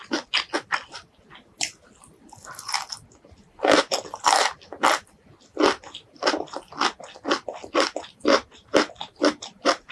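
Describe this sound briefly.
Close-miked chewing and crunching of stir-fried vegetables: fast, even chewing strokes.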